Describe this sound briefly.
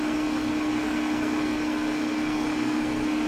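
Steady hum and hiss of a small electric blower running at the repair bench, with one constant low-mid tone and no change in pitch or level.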